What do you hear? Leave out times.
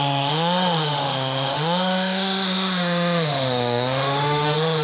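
Two-stroke chainsaw running hard while cutting into a felled tree trunk.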